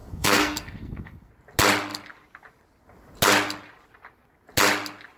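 Orion Start Revolver, a toy starter revolver, firing four sharp shots about a second and a half apart, each with a short fading ring.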